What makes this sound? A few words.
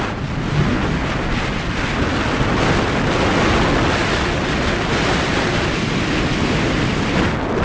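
wind noise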